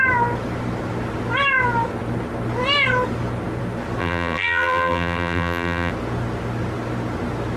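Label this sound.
cat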